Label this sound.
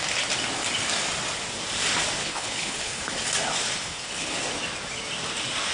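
elephant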